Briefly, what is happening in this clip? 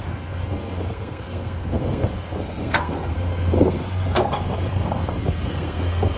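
Komatsu PC210 hydraulic excavator's diesel engine running with a steady low drone, swelling louder a few times as the machine works the soil. Scattered sharp knocks and clanks sound over it.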